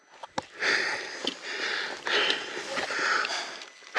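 A person breathing hard, several heavy, noisy breaths in quick succession, with a sharp click about half a second in.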